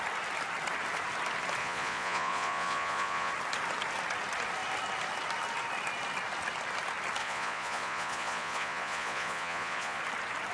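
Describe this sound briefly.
Large audience applauding steadily, a dense continuous patter of many hands clapping, with a few brief high calls or whistles rising above it.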